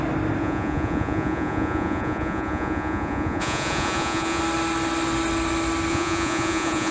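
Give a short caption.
UDM-2216 three-axis CNC machining centre milling a pocket in a metal plate with an end mill: steady spindle and cutting noise.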